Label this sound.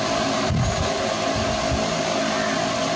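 machine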